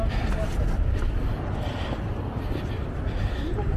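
Wind rumbling on the microphone under faint, indistinct voices of a crowd of people.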